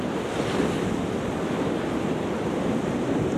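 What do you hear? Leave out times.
Sea surf washing against a rocky shore with wind blowing across the microphone.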